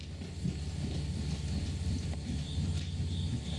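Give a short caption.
Soft hoofbeats of an Andalusian horse trotting on sand arena footing, over a steady low rumble and hiss.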